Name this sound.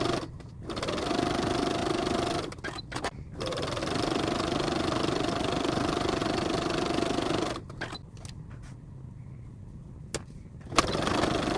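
sewing machine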